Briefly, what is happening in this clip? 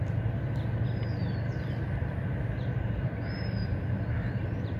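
Birds chirping and calling again and again, short high notes scattered throughout, over a steady low hum.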